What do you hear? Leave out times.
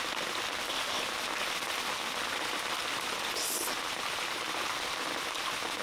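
Light rain pattering on foliage: a faint, steady hiss with scattered sharp ticks.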